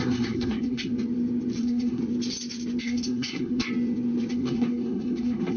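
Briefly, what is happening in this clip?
Steel square tubing being handled and clamped.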